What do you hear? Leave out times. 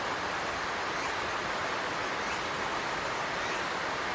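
Steady rushing of a river, an even noise with no break.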